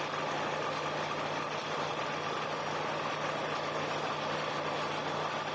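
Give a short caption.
Borewell drilling rig machinery running steadily: a loud, even mechanical noise with a constant hum and no pauses or changes.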